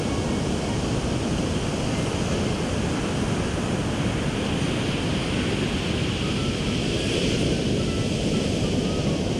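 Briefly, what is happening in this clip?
Ocean surf washing steadily, with wind buffeting the microphone in a low, continuous rush.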